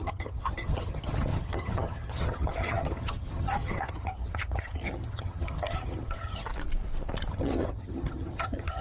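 Close-miked clicking and scraping of a wooden spoon stirring steamed rice into the sauce of a pan of braised pork, with a bowl knocking as the rice is tipped in. Eating sounds near the end.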